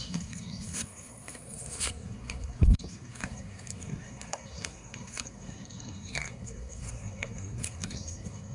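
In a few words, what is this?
tool strike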